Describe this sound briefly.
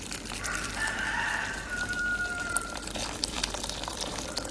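Water poured from a jug into an empty stainless steel pot: a loud splashing rush as it first strikes the bare metal bottom.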